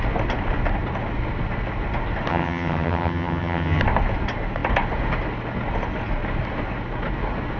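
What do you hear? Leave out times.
Steady vehicle running noise with scattered knocks and rattles.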